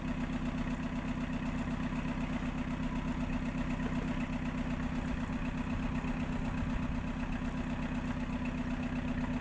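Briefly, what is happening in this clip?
A wooden fishing boat's engine running steadily under way, with a constant low drone.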